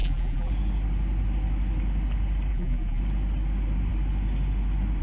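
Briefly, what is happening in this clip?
Steady low background hum.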